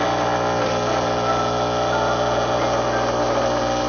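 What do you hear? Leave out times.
Nuova Simonelli Oscar espresso machine's vibratory pump running with a steady hum, pushing against a portafilter pressure gauge and holding about 9 bar: a pressure test of the newly adjusted over-pressure valve (OPV).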